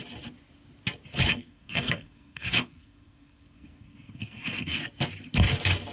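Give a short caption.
Irregular scrapes and bumps of handling noise, the phone rubbing and knocking against a coat and hair as it is held close to the face. There are about a dozen short bursts.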